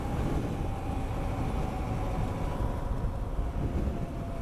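Wind rushing over the microphone of a moving dual-sport motorcycle, with the 2017 Honda CRF250L's single-cylinder engine running underneath, its note falling slowly.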